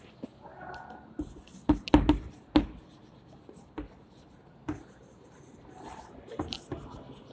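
Chalk writing on a chalkboard: scratchy strokes broken by sharp taps as the chalk strikes the board, with a quick cluster of taps about two seconds in.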